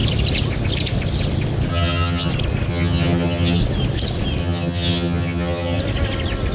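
A flock of brown laying hens feeding at bowls: many short, high chirps and clicks and a few brief pitched calls over a low background rumble, with a single louder thump a little under four seconds in.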